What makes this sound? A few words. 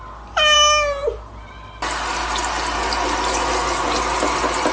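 cat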